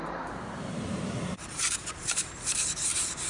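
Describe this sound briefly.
A BMW 520i (E60) driving off.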